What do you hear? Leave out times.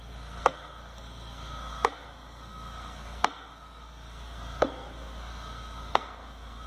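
Felling wedge being pounded into a redwood's cut.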